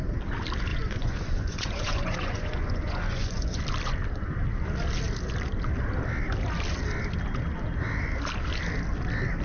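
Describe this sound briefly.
Rowboat on a lake.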